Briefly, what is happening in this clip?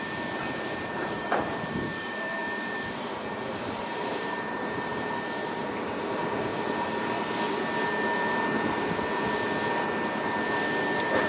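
Electric train slowing to a stop at a platform, its running noise mixed with two thin steady whines.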